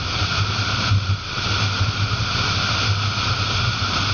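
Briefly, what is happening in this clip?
Steady road and wind noise of a car cruising at highway speed, with a constant low drone under a broad rushing hiss.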